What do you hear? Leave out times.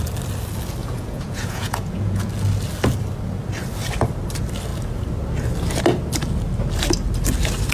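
Hands pressing, squeezing and kneading slime: a dense stream of crackles and sharp pops over a low hiss.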